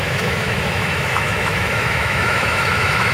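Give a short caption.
Boeing 737 jet engines running on the runway: a steady turbofan rumble with a high whine over it, broken off abruptly and restarting several times.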